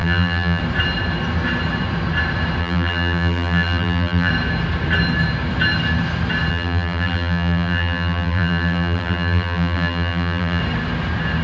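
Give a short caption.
BNSF diesel locomotives of a coal train running through a grade crossing, a steady low engine rumble under a constantly ringing crossing warning bell.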